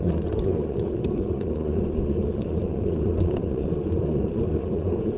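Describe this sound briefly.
Steady wind rush on a bicycle-mounted action camera's microphone, with road-bike tyres rolling on asphalt and scattered small clicks.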